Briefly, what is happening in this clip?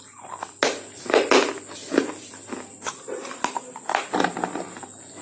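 Slate pencils being bitten and chewed: a series of sharp, crisp crunches and snaps at irregular intervals, some in quick clusters, with quieter chewing between.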